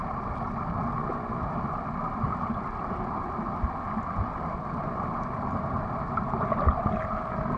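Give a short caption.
Underwater ambience picked up by a camera submerged in shallow water: a steady, muffled wash of water noise with scattered small clicks and knocks.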